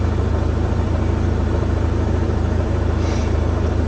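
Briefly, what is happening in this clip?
Car engine idling steadily, heard from inside the car.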